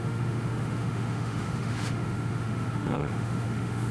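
A steady low hum with a thin, faint high tone above it, unchanging throughout, with a single short click about two seconds in.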